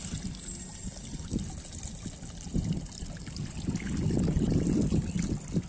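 Water sloshing and trickling as a plastic basin is dipped into shallow field water and lifted out with a fish in it, loudest about four to five seconds in.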